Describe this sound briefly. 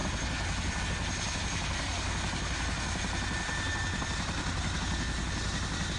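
RAF Chinook tandem-rotor helicopter running on the ground with its rotors turning: a steady, unbroken heavy rumble with a constant high turbine whine over it.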